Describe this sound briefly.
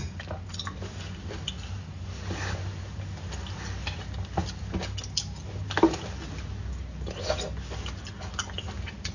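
Close-up eating sounds of hardy kiwi berries (kiwi berries) being bitten and chewed: wet, squishy mouth noises with many small sharp clicks.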